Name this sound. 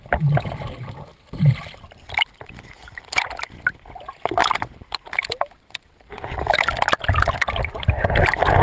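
splash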